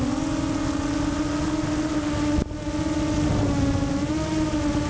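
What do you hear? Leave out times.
Electric motors and propellers of a radio-controlled multirotor drone in flight, heard from its onboard camera.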